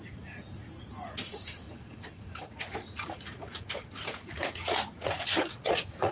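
Footsteps on a concrete driveway, a steady run of short clicks that grow louder as the walker comes closer.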